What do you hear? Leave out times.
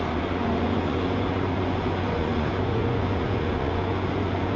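Diesel engines of a Liebherr R950 SME crawler excavator and a Volvo articulated dump truck running steadily as the excavator dumps soil and stones into the truck's body, with scattered knocks of stones landing in the bed.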